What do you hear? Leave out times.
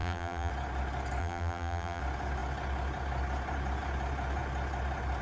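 1993 Ford LS8000F diesel dump truck engine idling steadily.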